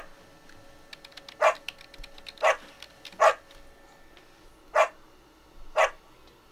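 A dog barking: about seven short, sharp barks, spaced irregularly roughly a second apart.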